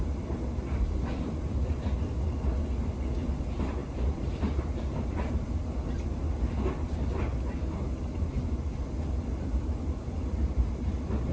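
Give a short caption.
Tsugaru Railway stove train's passenger carriage running along the line, heard from inside: a steady low rumble with irregular clicks of the wheels on the rails.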